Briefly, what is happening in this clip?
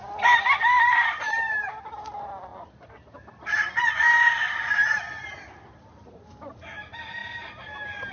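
Gamefowl roosters crowing.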